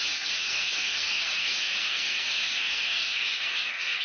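An audience applauding, loud and steady, beginning to thin out near the end.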